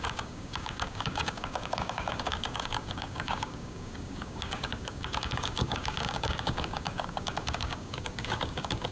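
Typing on a Corsair mechanical keyboard with Cherry MX Brown switches: quick, dense runs of soft key clacks, tactile but not clicky, with a short lull about halfway through.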